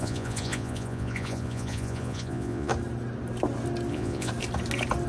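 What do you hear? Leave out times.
A spoon stirring a large pot of soup: scattered clinks and scrapes against the pot with liquid sloshing, over a steady low hum.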